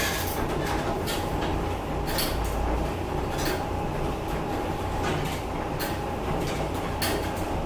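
Elliptical trainer in use: a steady whir from the machine, with a sharp clack or knock from the moving handles and pedals every second or so.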